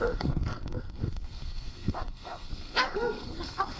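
Dogs barking in short barks, the clearest pair about three seconds in, with a few low thumps earlier on.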